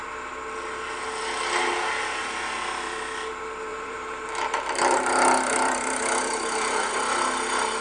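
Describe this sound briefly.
A turning gouge cutting a spinning limb on a wood lathe.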